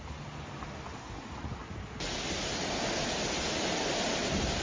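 Low traffic rumble from a city street. About two seconds in it cuts sharply to torrential rain pouring down, a dense, steady hiss.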